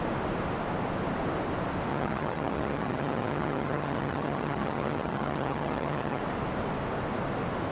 Valdivia, Chili - LCQA AMB VALDIVIA FOREST PIN WIND AIRY BIRDS MS MKH MATRICED
This is a recording of a pin forest, located between Valdivia y Curiñanco. I used Sennheiser MS microphones (MKH8050 MKH30) and a Sound Devices 633.
26 August 2022, 16:30